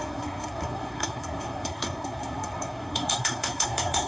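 A utensil clinking against a glass measuring cup of oil-and-spice seasoning: light scattered clicks, then a quick run of about eight sharp clinks near the end.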